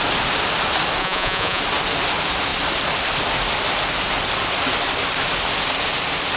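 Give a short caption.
Heavy hailstorm: a dense, steady hiss of countless small hailstones striking the ground, with an occasional sharper tick.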